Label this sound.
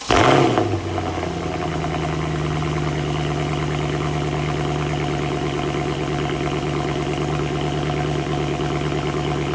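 car engine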